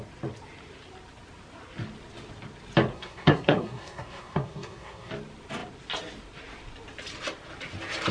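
Irregular knocks and clatter of terrarium furnishings being handled and set down inside a glass tank, the loudest bunch of knocks a little over two and a half seconds in.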